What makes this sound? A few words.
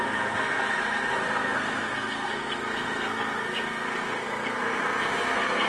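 car engine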